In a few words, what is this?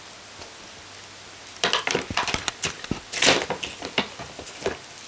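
paper bag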